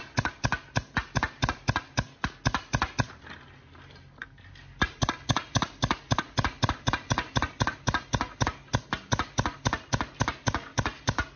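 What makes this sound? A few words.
nail gun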